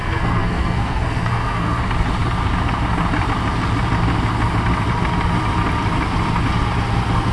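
Cat D6K2 LGP crawler dozer's diesel engine running steadily under load as it pushes a pile of dirt with its blade, with a faint high whine above the engine note.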